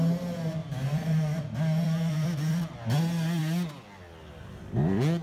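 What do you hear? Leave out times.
Dirt bike engine revving up and down as the rider climbs a rough track.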